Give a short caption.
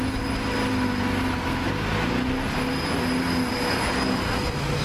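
City street traffic with trolleybuses and cars passing: a steady hum with thin held tones and pitches that rise and fall as the vehicles speed up and slow down.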